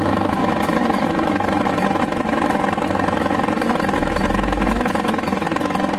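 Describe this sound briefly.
Small boat outboard motor running steadily at a constant speed.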